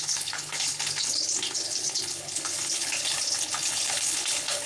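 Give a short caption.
Chopped garlic sizzling and crackling in hot extra virgin olive oil in a steel wok, stirred with a spatula.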